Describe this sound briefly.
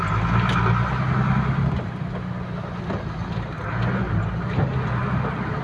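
Moving road vehicle heard from inside the cabin: a steady low engine hum and road noise, with a few short rattles or knocks.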